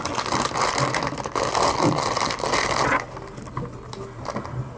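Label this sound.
plastic packaging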